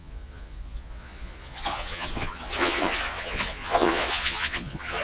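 Shallow seawater sloshing and splashing in a rock pool, in uneven bursts from about one and a half seconds in.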